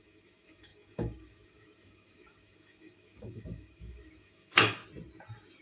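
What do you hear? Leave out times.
Hands working a large sheet of dough on a tiled countertop: a few sharp taps and soft thumps as it is pressed, spread and folded.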